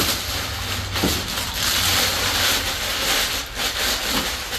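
Clear plastic wrapping crinkling and rustling as it is pulled off a chainsaw, with a few small clicks.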